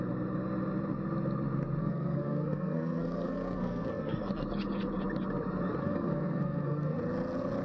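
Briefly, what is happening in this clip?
Motorcycle engine running in traffic.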